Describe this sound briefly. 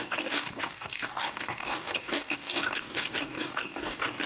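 Close-miked chewing of a fresh rice-paper spring roll with lettuce: a dense run of quick, wet mouth clicks and smacks.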